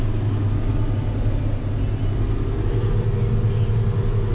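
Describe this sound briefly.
John Deere 7810 tractor's six-cylinder diesel engine running steadily at road speed, heard from inside the cab as a continuous low drone.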